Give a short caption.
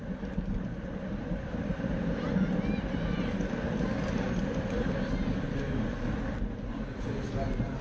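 Wind rushing over the microphone of a bicycle-mounted camera moving at race speed in a pack of riders: a steady low rumble that rises and falls slightly.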